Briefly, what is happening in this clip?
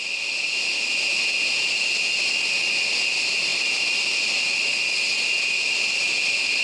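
Jet engines of a B-1 Lancer bomber (General Electric F101 turbofans) running on the ground: a loud, steady high-pitched whine over a rushing hiss.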